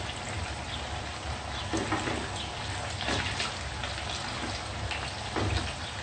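Maida bondas sizzling in hot oil in a nonstick kadai, a steady frying hiss with scattered small crackles, and a few soft touches as a spatula moves them apart. The flame has just been turned off, so they are frying on the oil's leftover heat.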